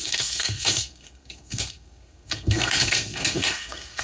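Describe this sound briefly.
Clear contact paper being peeled back off a vinyl decal's backing sheet, lifting the vinyl design with it. It crackles in a run of irregular sharp ticks and snaps.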